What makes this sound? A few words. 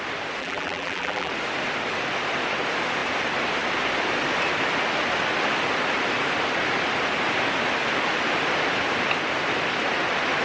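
rain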